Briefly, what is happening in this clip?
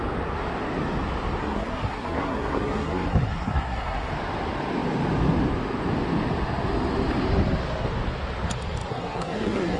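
Wind buffeting the microphone of a handheld action camera on a moving bicycle, with the rush of surf on the rocks below and road traffic alongside.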